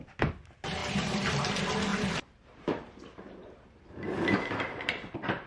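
Running water from a tap: a loud, even rush that starts about half a second in and cuts off sharply about a second and a half later. A second rushing swell rises and fades near the end.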